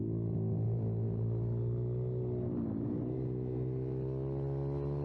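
Kayo TT 140 pit bike's 140cc four-stroke single-cylinder engine running hard on track, its pitch dipping briefly near the start and again about two and a half seconds in as the revs drop and pick back up, otherwise holding a steady high note.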